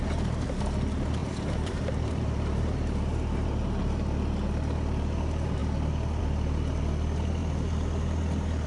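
Four-wheel-drive pickup's engine running steadily at low speed while the truck wades through deep creek water, heard from inside the cab, with water washing along the side of the truck.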